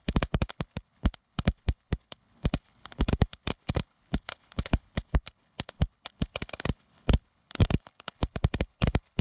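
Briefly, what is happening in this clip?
Red Rhino Junebug novelty firework burning, setting off a rapid, irregular stream of sharp pops and crackles like miniature firecrackers, broken by a few brief lulls.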